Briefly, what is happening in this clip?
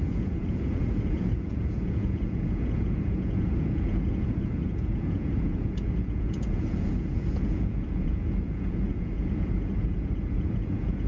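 Steady cabin noise inside a Boeing 737-800 descending on approach: the CFM56 turbofans and the rush of air over the fuselage make a heavy, even drone, strongest in the low end.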